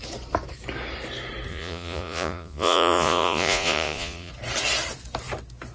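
Glossy magazine pages being handled and turned, a soft paper rustle with a louder rush about two and a half seconds in.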